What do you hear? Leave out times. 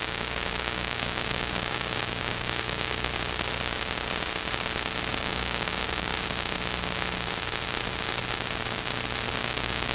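Steady static hiss with a faint constant hum and a thin steady tone, the noise of the transfer of a silent 8mm home movie rather than any sound from the scene.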